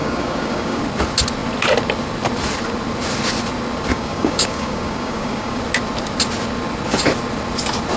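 Irregular sharp clicks from turning the rotary range selector of a BK Precision 2703C multimeter and handling its test-lead plugs, the loudest about one and a half seconds in, over a low steady hum.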